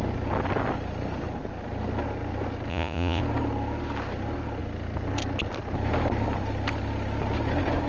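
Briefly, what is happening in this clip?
BMW R1200 GS boxer-twin engine running at low, steady trail speed on a rough dirt track, with a few sharp knocks from the bike over the ground.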